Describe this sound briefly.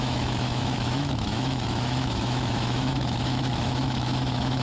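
Nitro-burning V8 of a drag racing car, with open zoomie headers, idling steadily at one even low pitch as the car rolls slowly after its run.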